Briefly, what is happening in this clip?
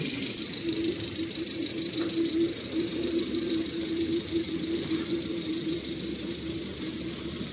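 Toilet paper and kitchen towel rewinding machine spinning up with a high whine that rises in pitch, holds steady.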